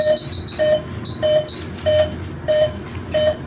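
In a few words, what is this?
patient monitor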